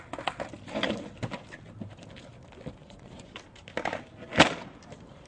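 A skateboard clattering on cardboard sheets laid over brick paving: scattered knocks and clicks, with one sharp, loud knock about four and a half seconds in.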